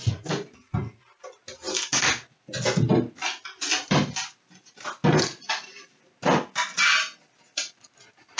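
Metal tin of Series 2 hockey cards being handled and opened: an irregular run of knocks and clacks of tin and cardboard against a glass counter, with a few short scrapes.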